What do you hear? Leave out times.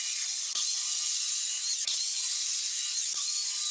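Power saw cutting through a sheet of expanded PVC laid over foam board.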